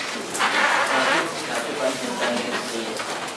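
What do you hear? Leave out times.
Indistinct murmur of people talking quietly in a meeting room.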